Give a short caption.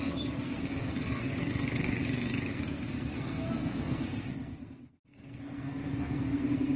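Tri-axle coach bus's diesel engine fitted with a racing exhaust, running with a deep, steady rumble as the bus manoeuvres slowly.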